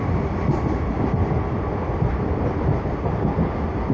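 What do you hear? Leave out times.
Suburban electric local train running, heard from inside the carriage by an open window as it pulls out and gathers speed: a dense rumble of wheels on the rails with faint rail-joint knocks.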